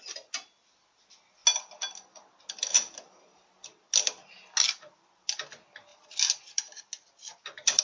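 Steel and friction clutch plates in an automatic transmission clutch drum clinking and clicking as they are handled and seated. The metal-on-metal clicks come in irregular short clusters, loudest about one and a half and two and a half seconds in.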